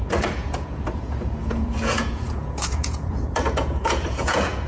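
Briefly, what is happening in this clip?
Plastic clicks and clunks from the Panasonic RX-D10 boombox's cassette deck as its keys are pressed and the cassette door is opened and snapped shut by hand. The clicks come irregularly, in small clusters.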